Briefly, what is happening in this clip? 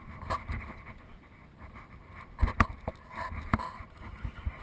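Irregular knocks and thumps of rod and gear handling on a small boat while a hooked fish is fought.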